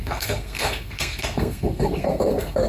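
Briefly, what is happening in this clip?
A pug eating from a bowl on the floor: faint, irregular clicks and crunches of the food and the bowl.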